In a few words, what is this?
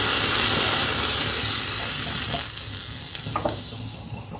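water tap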